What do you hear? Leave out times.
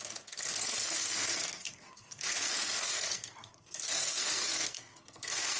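Knitting machine carriage pushed back and forth across the needle bed, knitting four rows.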